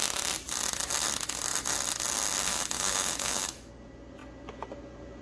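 MIG welding arc from a YesWelder Firstess MP200 laying a bead on 14-gauge mild steel: a steady dense crackle with irregular pops. The crackle cuts off abruptly a little under three and a half seconds in as the arc stops, and a faint steady hum remains.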